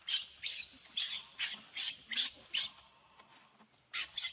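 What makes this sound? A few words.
baby monkey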